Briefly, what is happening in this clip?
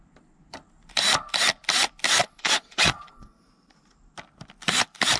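Cordless drill driving screws into a pump's wiring cover in short trigger bursts.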